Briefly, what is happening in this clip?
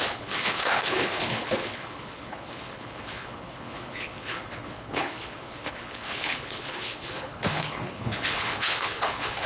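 Rustling and rubbing as a fiberglass-covered model aircraft panel is picked up, handled and turned over on a workbench, in irregular bursts.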